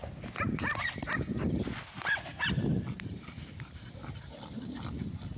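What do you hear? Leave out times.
A pack of dogs barking.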